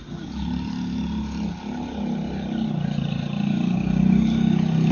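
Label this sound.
vehicle engine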